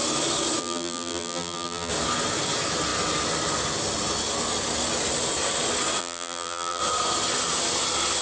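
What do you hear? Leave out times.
Motor and gear train of a Graham Farish N-gauge Class 101 DMU power car whirring steadily as the model runs around the track on its rebuilt bogey with new gears.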